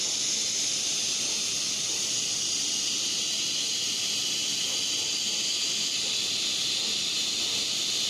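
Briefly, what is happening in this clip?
Handheld hot-air plastic welding gun blowing a steady hiss of hot air through its speed-welding nozzle as PP filler rod is fed in and melted into the seam.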